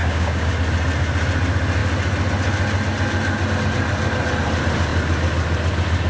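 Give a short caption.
A long CSX freight train passing close by.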